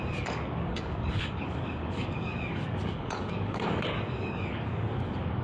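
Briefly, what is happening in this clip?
A small hard ball bouncing and knocking on a tiled floor and wall, a few sharp knocks at irregular intervals.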